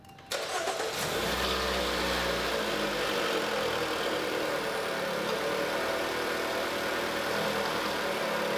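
A Chrysler 200's engine starting about half a second in, then settling into a steady idle.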